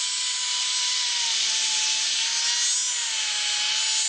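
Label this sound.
die grinder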